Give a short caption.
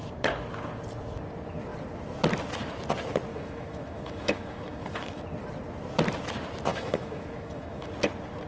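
Softballs smacking into leather gloves during an infield catching and throwing drill.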